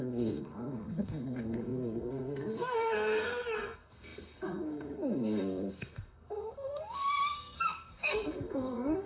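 A dog making a string of drawn-out whining vocal sounds that wobble and glide up and down in pitch, with short breaks between calls.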